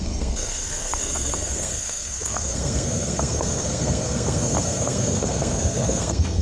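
Pot of ash reshteh, a herb and noodle soup, simmering, with small bubbles popping at an irregular pace over a low rumble.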